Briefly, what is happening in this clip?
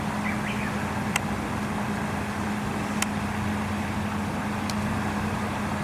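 Steady low mechanical hum over a constant wash of background noise.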